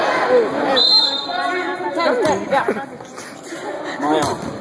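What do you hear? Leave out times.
Young players' voices talking and calling out, echoing in a large gymnasium, with a basketball bouncing on the hardwood floor.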